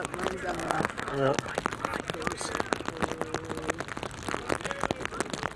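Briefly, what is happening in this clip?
Rain falling on the plastic covering the camera, a dense run of small ticks throughout, with scattered shouts and calls from players on the pitch.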